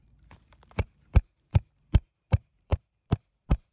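Steel grommet-setting tool struck in a steady run of about nine blows, about two and a half a second, starting about a second in, driving a metal grommet into a tarp on a wooden block. Each blow gives a sharp knock with a high metallic ring.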